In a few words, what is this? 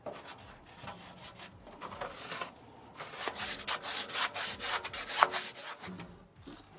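scraper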